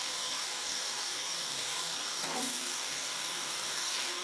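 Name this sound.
vacuum cleaner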